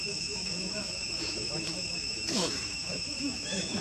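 A steady chorus of insects, several high shrill tones held without a break, with a faint murmur of distant voices beneath and one brief falling sound about two and a half seconds in.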